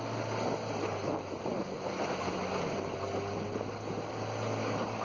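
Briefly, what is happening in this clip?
Outboard motor pushing a small aluminium boat along a river at steady speed, with wind on the microphone and water rushing past the hull.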